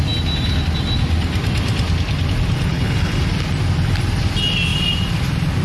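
Roadside traffic: a steady low rumble of passing vehicles and engines. Two short high-pitched tones sound over it, one near the start and another about two-thirds of the way through.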